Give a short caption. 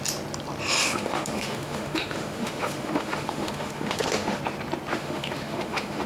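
Close-up eating sounds of steamed seafood: scattered bites, crunches and wet chewing.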